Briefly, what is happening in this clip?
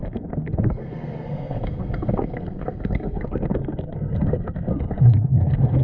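Scuba diver's exhaled breath bubbling from the regulator, heard underwater as long stretches of gurgling, rumbling bubble noise.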